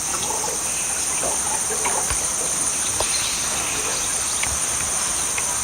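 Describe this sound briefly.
Steady, high-pitched chorus of insects, with a few faint scattered clicks.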